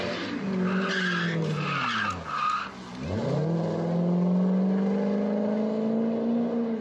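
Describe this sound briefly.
Chevrolet Corvette's V8 revving hard during a burnout while the rear tires spin and squeal.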